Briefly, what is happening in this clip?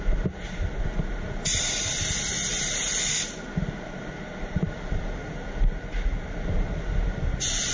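Gravity-feed spray gun hissing as it sprays white direct-gloss topcoat onto a bumper.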